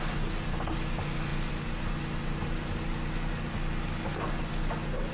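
Food in pans on a propane stovetop sizzling and simmering steadily, with a few faint clicks about half a second in and again near the end while the oven below is being lit.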